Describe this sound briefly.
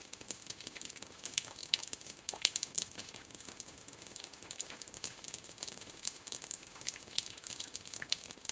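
Water dripping.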